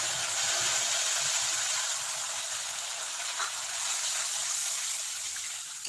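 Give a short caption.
Spice paste sizzling in hot mustard oil in a metal wok as the spice-grinding water is added and stirred in with a spatula.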